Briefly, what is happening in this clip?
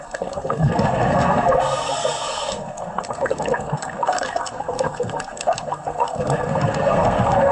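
A scuba diver breathing underwater through an open-circuit regulator.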